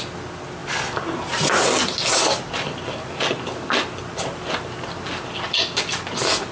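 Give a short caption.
Close-miked chewing of a mouthful of noodles, bean sprouts and greens, with scattered wet lip smacks and mouth clicks.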